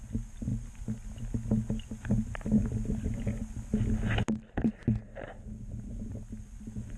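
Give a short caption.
Muffled underwater rumble and water movement heard through a submerged camera housing.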